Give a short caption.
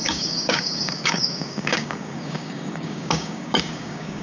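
Axe chopping wood.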